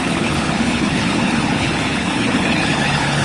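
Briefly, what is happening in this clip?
Kubota M6040SU tractor's four-cylinder diesel engine running steadily under load as it pulls a rear rotary tiller through a flooded rice paddy.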